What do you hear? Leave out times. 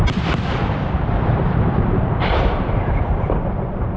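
Aerial firework shells bursting in the sky: about eight sharp bangs, some in quick pairs, over a steady low rumble.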